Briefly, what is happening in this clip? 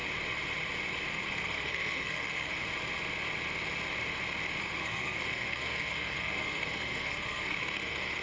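Nine-cylinder radial engine and propeller of a formation trainer aircraft droning steadily in cruise, heard from inside the cockpit with wind rush over the canopy.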